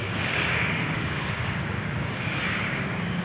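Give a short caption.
Road traffic of motorcycles and buses: a steady low engine rumble.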